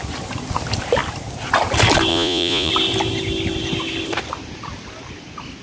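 Water sloshing and small splashes as someone wades in a shallow pond choked with water hyacinth and gropes under the surface for a submerged clay pot. About one and a half seconds in, a steady pitched tone of unclear origin starts with a click, runs for about two seconds and stops. The water sounds fade quieter toward the end.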